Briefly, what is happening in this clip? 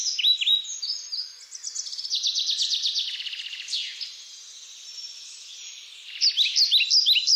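A small bird singing.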